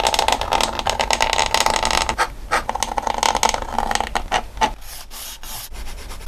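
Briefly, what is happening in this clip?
Drawing tools scratching on sketchbook paper in quick, dense strokes: a dip-pen nib inking lines and pencil hatching and shading.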